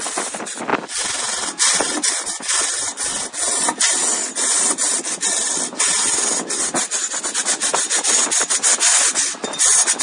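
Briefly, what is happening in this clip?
Wood spinning on a lathe being scraped: a continuous, rough, uneven scraping hiss.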